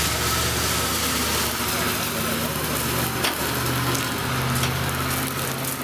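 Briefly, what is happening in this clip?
Bitimec single-brush wash machine running.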